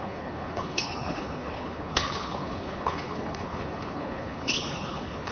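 Badminton rackets hitting the shuttlecock in a rally: a series of sharp smacks about once a second, the loudest a little after one and a half seconds in, several with a brief high ring.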